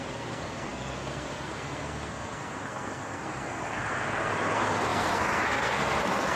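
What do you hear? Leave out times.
Peterbilt tractor-trailer's diesel engine running as the rig pulls out and drives off along the street, over steady traffic noise.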